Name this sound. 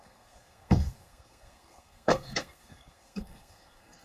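footsteps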